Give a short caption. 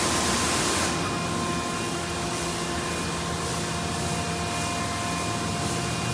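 D&S Quicksilver touchless car wash spraying high-pressure water onto a car, a steady loud hiss.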